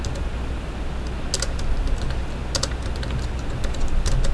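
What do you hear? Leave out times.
Typing on a computer keyboard: irregular clicks of keystrokes in short runs with pauses between them.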